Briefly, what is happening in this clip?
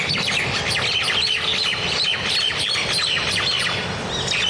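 Common mynas chirping and calling in a rapid, dense chatter while fighting on the ground.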